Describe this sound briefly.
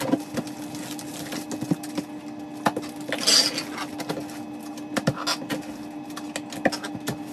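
Clear packing tape pulled off the roll in several loud, drawn-out rips and pressed onto a cardboard shipping box, with cardboard rustling, taps and clicks in between.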